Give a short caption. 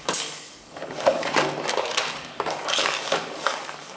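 Handling noise of plastic: a plastic bag rustling and a clear plastic organizer box of small wire connectors being picked up and opened, with irregular clicks of the lid and rattling of the parts inside.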